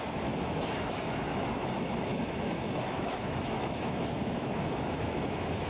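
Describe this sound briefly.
Container freight wagons, Koki 50000 and Koki 104 flat cars, rolling past in a steady rumble.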